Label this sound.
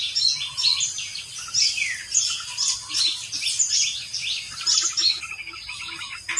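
birds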